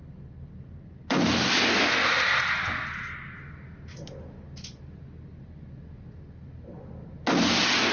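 Two shots from a Nemo Arms Battle Light Rifle, an AR-15-style rifle chambered in 6mm ARC, about six seconds apart. Each shot echoes and dies away over a second or two in the indoor range. A few light metallic clinks come between the shots.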